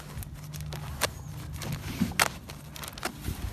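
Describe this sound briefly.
Plastic wrapping on a carpet roll crinkling and snapping as a folding knife slits it open, with a few sharp snaps.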